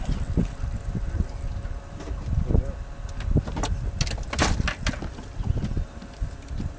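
Wind rumbling on the microphone on an open boat deck, with a quick run of sharp noises about three and a half to five seconds in.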